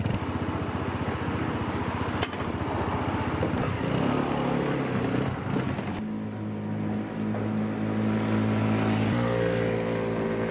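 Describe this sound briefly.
Honda SH150 scooter's single-cylinder four-stroke engine running and riding, its pitch stepping up and down several times and rising and falling as it revs.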